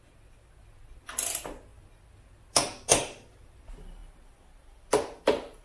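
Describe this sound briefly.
Socket wrench working a motorcycle's front brake caliper mounting bolts: about eight sharp metallic clicks, spaced unevenly, two of them in quick pairs.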